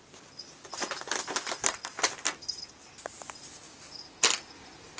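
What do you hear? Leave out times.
Plastic cat-treat pouches crinkling as a cat paws and steps on them.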